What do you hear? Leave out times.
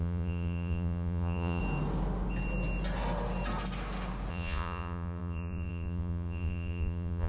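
Compact track loader's diesel engine running steadily under load.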